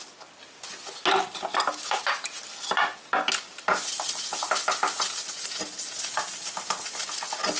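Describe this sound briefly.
A cloth rubbing over a wooden rifle stock as it is wiped down with linseed oil, with the gloved hands shifting and handling it on a wooden workbench: soft rubbing with scattered light clicks and knocks.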